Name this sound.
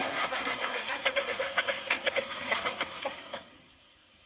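tractor engine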